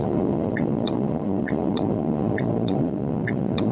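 Turn-signal indicator of a 2015 Ford Mustang EcoBoost ticking about once a second, each tick followed by a fainter one. Underneath is the steady road and engine noise inside the cabin at highway speed.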